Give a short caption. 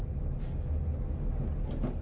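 Rába S16 racing truck's D2156 inline-six diesel engine running hard, heard from inside the cab as a loud, steady, deep rumble. Sharp clicks and knocks break in now and then.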